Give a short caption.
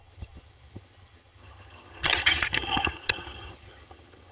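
Harness straps and clothing rubbing and scraping against a close action camera, with scattered clicks from buckles and fittings.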